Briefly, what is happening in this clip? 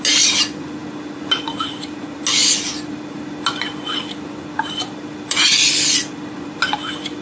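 Metal palette knife scraping thick, freshly mulled watercolor paint off a glass slab and wiping it into a glass jar.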